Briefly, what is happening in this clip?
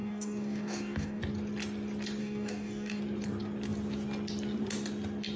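Close-up chewing and biting of fried chicken, with many small wet, smacking clicks, over a steady low hum.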